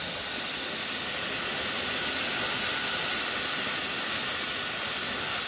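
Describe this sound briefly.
Gulfstream III business jet's turbines running steadily: a loud, even jet rush with a constant high-pitched whistle over it.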